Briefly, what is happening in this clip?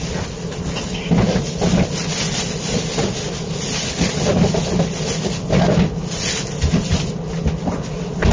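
Kitchen refrigerator and cupboard doors being handled: scattered soft knocks and rustling.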